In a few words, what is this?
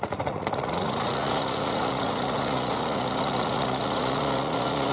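lawn mower engine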